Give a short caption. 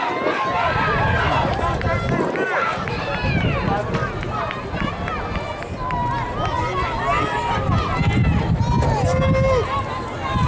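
Indistinct chatter of many spectators talking over one another, with no single voice standing out.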